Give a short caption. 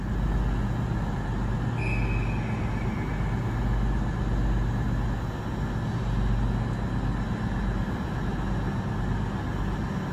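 CrossCountry Class 221 Super Voyager diesel multiple unit idling at the platform.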